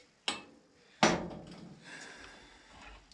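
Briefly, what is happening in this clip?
A David Brown 996 tractor's throttle linkage being worked by hand: short metallic clicks, knocks and scraping.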